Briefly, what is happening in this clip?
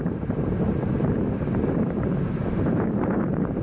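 Steady engine and road rumble of the vehicle carrying the camera as it drives along a paved road, with some wind noise on the microphone.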